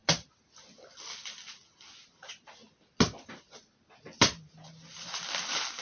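A long curved knife blade striking a whole coconut three times, each blow a sharp knock, with softer rasping between the blows and a longer stretch of it after the last.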